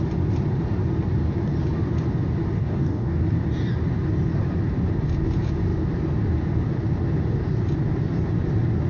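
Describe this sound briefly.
Steady low rumble of a Boeing 747-400's engines and rushing air heard inside the passenger cabin during the descent to land, with a steady hum running through it.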